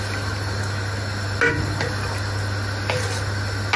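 Wooden spoon stirring chicken and potato curry in an aluminium pot, knocking against the pot with two sharp clacks, about one and a half seconds in and near the end, and a fainter one between. A steady low hum runs underneath.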